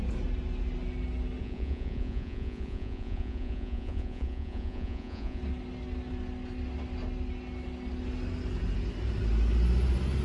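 Volvo B5LH hybrid bus heard from inside the passenger cabin while on the move: a low drivetrain rumble with a steady hum over it. The rumble grows louder about eight and a half to nine and a half seconds in as the steady hum fades.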